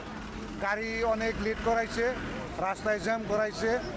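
Speech: a man talking into a microphone, with a steady low rumble of street noise behind.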